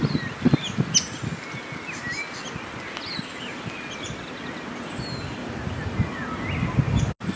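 Wild birds giving faint, scattered short chirps and brief whistles in the tree canopy, with light low rustling underneath.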